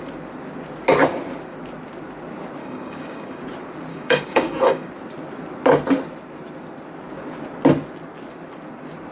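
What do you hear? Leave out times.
Wooden spatula stirring chopped vegetables in a metal pot, clacking against the pot's side and rim in a dozen or so irregular knocks over a faint steady hiss.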